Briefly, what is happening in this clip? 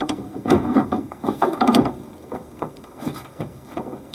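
Irregular light clicks and short metallic rattles as a door handle release rod and its plastic clip are worked with a pick and pulled free inside a Honda Civic's front door shell.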